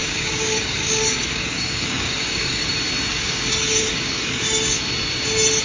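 Dental lab handpiece with a bur running at high speed, cutting a milled zirconia crown free of its disc. It gives a steady high whine and hiss, with a lower note that swells and fades every half second to a second or so.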